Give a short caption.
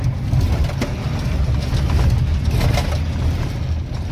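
Truck's engine running under way, a steady low rumble, with frequent knocks and rattles as it drives over a potholed road.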